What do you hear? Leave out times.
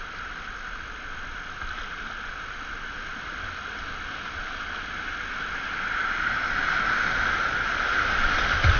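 Whitewater river rapids rushing and churning around an inflatable canoe.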